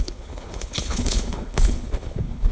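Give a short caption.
Footsteps walking along a dry dirt path, an irregular run of steps with rustling and brushing against the undergrowth.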